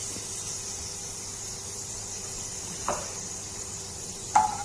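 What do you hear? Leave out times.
Papad pieces frying in hot oil in a wok, a steady high sizzle, with about three short knocks of a metal utensil against the pan as the pieces are turned.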